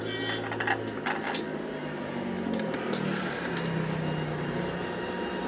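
Low steady electrical hum from a mains-powered amplifier, with a few light clicks and taps of handling on the workbench.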